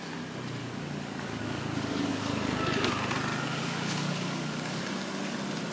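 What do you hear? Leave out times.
Small motor scooter passing close by and pulling away.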